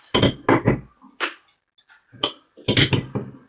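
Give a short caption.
Steel adjustable wrench clinking against the hex top nut of a bottle jack's cylinder as it is fitted onto the nut.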